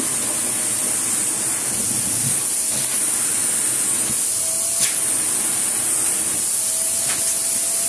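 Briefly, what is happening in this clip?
A vacuum cleaner's hose nozzle sucking fine dust off a Vax Blade 4 cordless vacuum's cyclone and disc filter: a steady hiss of rushing air.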